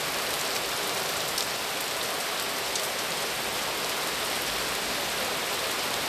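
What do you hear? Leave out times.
Very heavy thunderstorm rain pouring down, a dense, steady hiss with no let-up.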